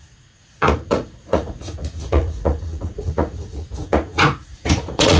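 Plastic back cover of an HP all-in-one desktop being worked loose by hand and screwdriver: a string of irregular clicks and knocks, the loudest near the end.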